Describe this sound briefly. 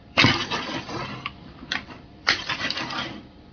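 Wooden puzzle box being handled and shaken: its sliding wooden bars and panels give irregular light clicks and knocks.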